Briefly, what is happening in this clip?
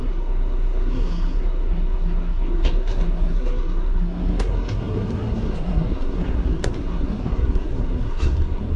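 A bus engine running steadily, heard from the driver's seat as a constant low drone.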